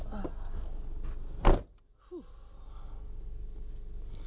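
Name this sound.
car door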